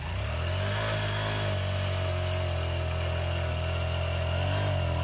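Small motorcycle engine running steadily with its exhaust piped through a hose into the rear tyre to inflate it. The engine speed rises slightly twice.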